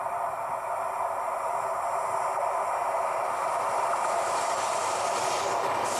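A train approaching on the line, its running noise growing steadily louder, with a rush of high hiss rising near the end as it draws close.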